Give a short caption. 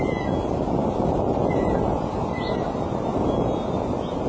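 Steady wind noise rushing on the microphone, with about a dozen short, high bird calls scattered through it.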